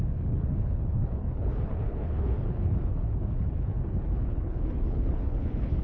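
Wind buffeting the microphone of a body-worn camera at skiing speed, a steady low rumble, with the hiss of skis sliding over packed and chopped snow.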